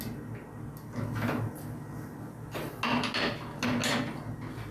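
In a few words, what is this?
wrench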